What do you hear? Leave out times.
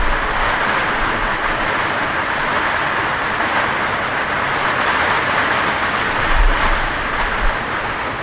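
Steady rain falling, an even hiss, with a few brief low rumbles now and then.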